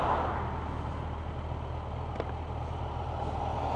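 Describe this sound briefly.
Road traffic.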